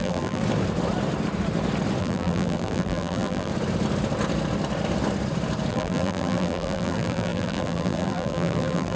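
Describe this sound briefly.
Mitsubishi Lancer Evolution IX rally car's turbocharged four-cylinder engine idling steadily at low speed, with people talking in the background.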